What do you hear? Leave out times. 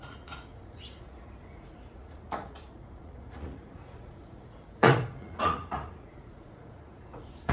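Light clicks and knocks of a chilled water bottle being handled at an open fridge.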